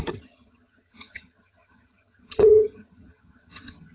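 Scattered computer keyboard and mouse clicks: a couple of keystrokes near the start, two light clicks a little after a second, a louder click about two and a half seconds in followed by a brief low ringing tone, and a pair of clicks near the end.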